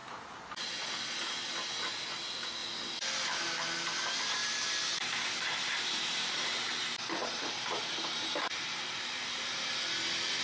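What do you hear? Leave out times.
Hand assembly of a plywood camera carriage, its bearing wheels being bolted on with a wrench: scattered clicks and knocks of metal parts over a steady hiss.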